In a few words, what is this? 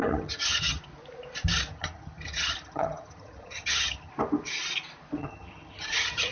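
vegetable peeler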